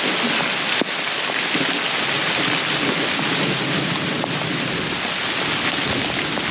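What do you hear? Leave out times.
Heavy thunderstorm downpour: dense, steady rain hissing, with thunder rumbling underneath.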